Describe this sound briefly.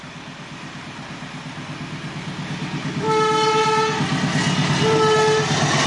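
CC 203 diesel-electric locomotive hauling a passenger train at speed.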